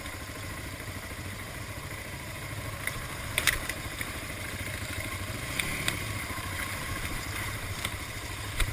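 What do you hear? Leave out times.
Dual-sport motorcycle engine running at low speed over a rutted dirt trail, with occasional knocks and rattles from the rough ground.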